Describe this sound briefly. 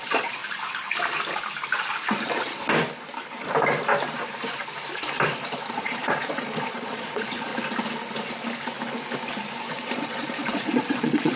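Kitchen tap running steadily into a sink while a glass is rinsed by hand under the stream, with a few sharp knocks and clinks of the dishes being handled.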